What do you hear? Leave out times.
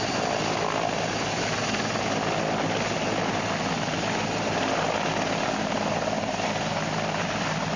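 Sikorsky CH-53G heavy-lift helicopter hovering low and setting down. It gives a loud, steady rotor thrum over the whine of its twin turboshaft engines, with thin high turbine tones.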